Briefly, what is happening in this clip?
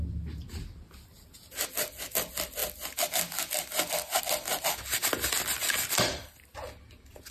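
Hand handling of a metal lamp base and its wiring parts.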